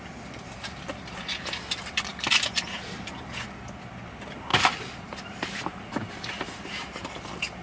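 Close-up mouth and hand sounds of eating a chicken nugget dipped in sauce: scattered small crunches, smacks and clicks, with a louder sharp crunch or crackle a little past halfway.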